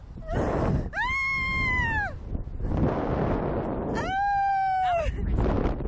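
A woman screaming twice on a slingshot reverse-bungee thrill ride: a long scream about half a second in that rises and falls, then a second, steadier long scream near the end, with wind rushing over the microphone in between.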